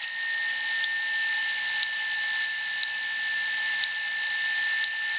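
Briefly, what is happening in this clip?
Small live-steam model turbine running with a high-pitched whine over a steam hiss, with fine rapid ticking throughout.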